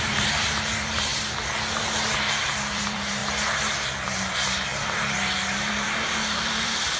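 A competition pulling tractor's engine running flat out under load during a pull, loud and steady; its pitch steps up a little early on and then holds.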